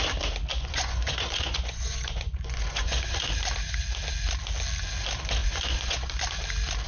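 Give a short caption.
Manual typewriter keys striking in a quick, irregular clatter over a steady low hum.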